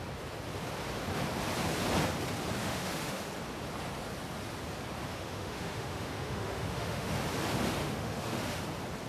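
Ocean surf: waves washing in, swelling twice, about one and a half seconds in and again some six seconds later, over a steady rush.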